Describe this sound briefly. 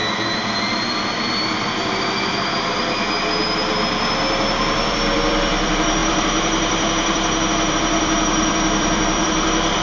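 Mid-90s Hanseatic front-loading washing machine, fully loaded, speeding up toward its spin.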